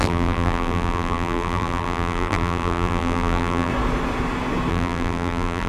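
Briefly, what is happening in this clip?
Tram running along street track, heard from the driver's cab.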